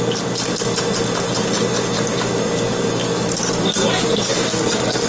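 Pet striped skunk eating cauliflower crumbs off a tile floor: faint, crisp clicks of chewing in two flurries, with one sharper tick about three and a half seconds in.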